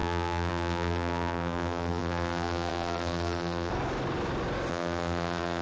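Go-kart driving at speed, heard on board: a steady motor note that wavers slightly in pitch over a constant rush of noise.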